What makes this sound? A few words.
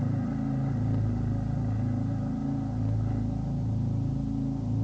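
drone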